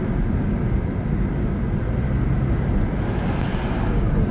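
Steady low rumble of a car on the move, tyre and engine noise heard from inside the cabin.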